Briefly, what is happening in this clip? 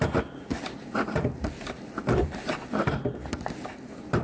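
Pliers gripping and working the plastic pressure relief valve inside an opened SodaStream: an irregular run of clicks, scrapes and knocks of metal jaws on plastic parts.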